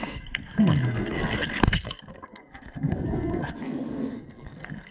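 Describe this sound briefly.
Underwater sound of a scuba diver breathing through a regulator: hissing inhalations and low, gurgling exhaled bubbles, with a few sharp knocks.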